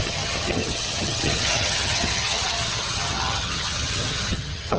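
Steady hiss of winter melon and sugar cooking in a pan over a high flame, with a few light knocks, about a second in and near the end.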